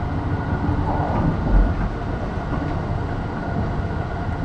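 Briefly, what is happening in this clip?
Running noise of the Sunrise Express, a 285-series electric sleeper train, heard inside a sleeper car: a steady low rumble with light rattling of the carriage.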